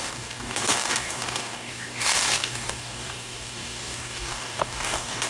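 Leaves and twigs rustling as someone pushes through dense undergrowth, with a sharp snap about half a second in, a longer brushing rustle a little later and a few lighter clicks near the end.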